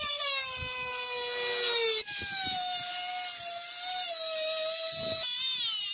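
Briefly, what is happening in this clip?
A small handheld rotary tool with a round grinding bit whines at high speed against a steel katana blade, its pitch dipping and rising as it is pressed into the metal.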